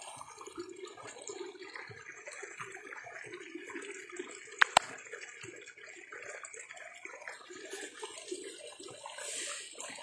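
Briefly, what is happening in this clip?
Water running and trickling steadily through an oasis stream.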